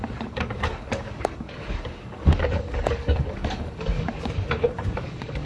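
Footsteps going down stairs while a lamp is carried, with irregular knocks, clicks and low thumps from the lamp and camera being handled. The heaviest thump comes about two and a half seconds in.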